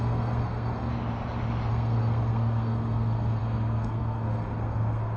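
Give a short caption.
A distant engine drones steadily.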